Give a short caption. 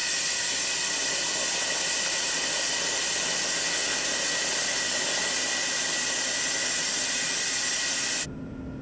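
Steady hiss from a lab test rig working on a black plastic motorcycle part.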